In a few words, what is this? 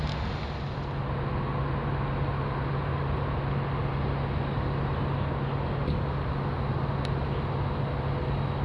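engine noise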